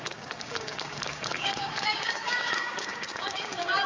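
A stadium crowd applauding: many scattered hand claps, with indistinct voices mixed in.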